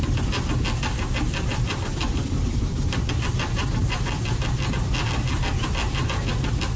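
1500-grit wet sandpaper pressed under the palm, rubbed in quick back-and-forth strokes over the wet clear coat of a painted steel motorcycle fuel tank, a faint rhythmic rasping with a short break about two seconds in. It is cutting down the orange peel in day-old, not fully cured paint before buffing.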